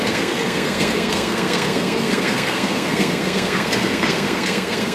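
OO gauge model diesel locomotive's DCC sound decoder playing a steady diesel engine sound through its small onboard speaker.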